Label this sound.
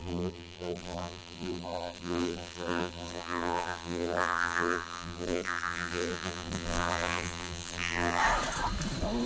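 monkey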